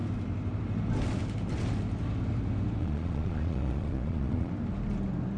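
Interior sound of a 1999 NABI 40-LFW transit bus under way: its Detroit Diesel Series 50 engine running with a steady low drone over road noise. There is a burst of hiss about a second in, and the engine note shifts higher near the end.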